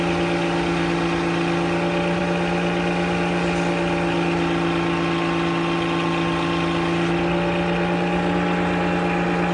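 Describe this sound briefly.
Frick circular sawmill running steadily at a constant pitch, its tone shifting slightly a few times.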